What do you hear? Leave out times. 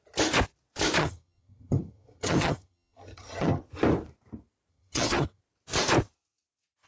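Short sharp knocks of wooden parts being handled.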